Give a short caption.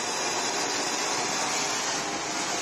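Giant flower pot (anar) fountain firework burning, a steady hissing rush as it sprays a tall column of sparks.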